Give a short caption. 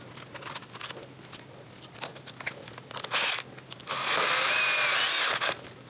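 Cordless electric screwdriver driving screws, in four short runs.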